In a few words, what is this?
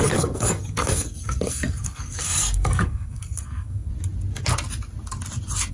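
album packaging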